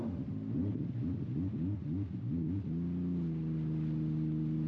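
Sea-Doo RXP-X Apex 300 jet ski's supercharged three-cylinder engine, with revs rising and falling quickly several times. About three seconds in it climbs and holds a steady pitch as the craft runs at speed.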